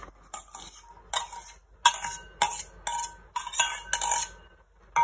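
Metal spoon scraping and clinking against stainless steel bowls in a quick series of short strokes, about two a second, some with a faint metallic ring, as yogurt is scraped out of a ridged steel bowl.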